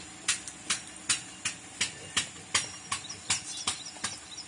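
A run of short sharp clicks, about two or three a second and slightly uneven, over a faint steady hum.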